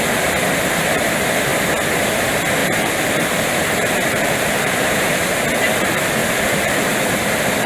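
Steady rush of a small waterfall pouring into a rock pool, an even noise that holds the same level throughout.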